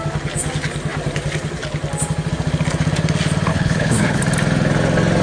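A small engine idling steadily, its low pulsing hum growing louder about two and a half seconds in.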